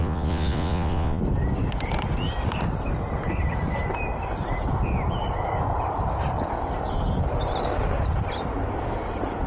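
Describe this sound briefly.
Outdoor ambience: wind buffeting the microphone as an uneven low rumble.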